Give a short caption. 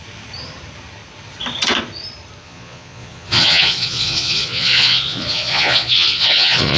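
Kitchen tap water running into a metal pot in a sink, splashing as hands rub and rinse pieces of boiled chicken and later vegetables.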